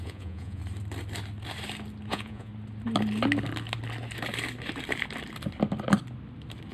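Packing tape being picked at and peeled off a cardboard box: crackling and crinkling with scattered sharp clicks and scrapes, busier from about halfway in.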